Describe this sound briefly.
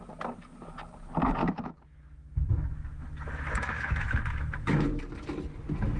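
Live blue claw crabs clattering in a stainless steel sink: a dense run of knocks, clicks and scrapes of shells and claws on the metal, with a low rumble of handling underneath.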